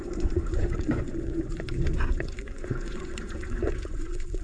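Underwater sound picked up by a camera in the sea: a steady low rumble and hum with many scattered clicks and crackles.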